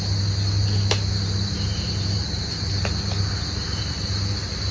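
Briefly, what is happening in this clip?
Steady chorus of insects chirring, a constant high-pitched drone, over a low steady hum.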